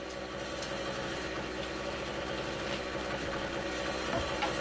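A steady machine hum holding several even tones, with two light clicks near the end.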